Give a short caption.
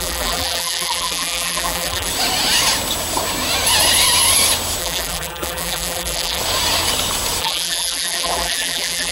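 Electric radio-controlled monster trucks driving over dirt, their motors and gears making a high whine.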